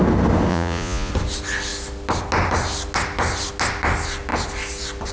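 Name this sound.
chalk writing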